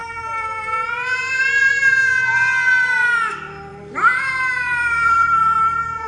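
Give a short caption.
Domestic cats caterwauling at each other face to face.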